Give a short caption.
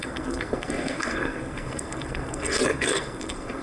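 Close-miked eating of seafood boil shrimp: steady rhythmic chewing with wet mouth sounds, mixed with sharp clicks and crackles of shrimp shell being peeled by hand.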